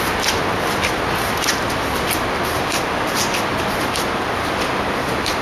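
Footsteps on a tiled path: short, sharp steps at a walking pace, about one every half second or so, stopping a little over five seconds in, over a steady background hiss.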